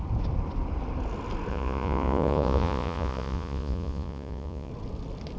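Wind rumbling on the microphone of a moving road bike, with tyre noise on rough asphalt. A car passes about halfway through, rising and then fading away.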